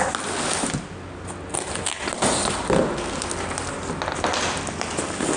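Hands working at a cardboard box and a bubble-wrapped, taped package: irregular rustling and crinkling of cardboard and plastic wrap with scattered sharp clicks and knocks.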